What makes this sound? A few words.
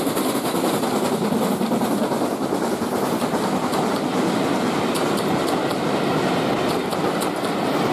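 steam train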